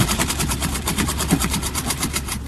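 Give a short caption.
Sewing machine stitching through thick layered fabric.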